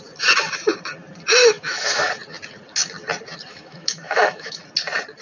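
Close-up mouth sounds of eating: slurping up strands of kangkong in coconut sauce and chewing, with short noisy breaths and lip smacks between mouthfuls.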